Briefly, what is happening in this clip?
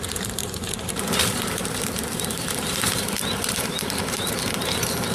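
Ground fire crackling and snapping irregularly in dry grass and undergrowth.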